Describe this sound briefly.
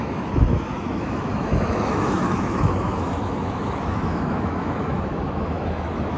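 Road traffic on a multi-lane highway.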